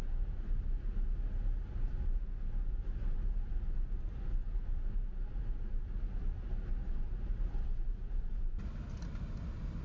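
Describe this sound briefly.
Airbus A380 cabin noise on approach to landing: a steady low rumble of airflow and engines.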